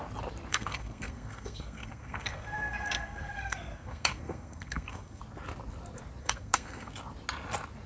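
Close-up eating and handling sounds of raw beef liver being wrapped in cabbage leaves with chili sauce and eaten: scattered soft wet clicks and smacks, a few sharper ones past the middle. A brief faint steady tone sounds about two and a half seconds in.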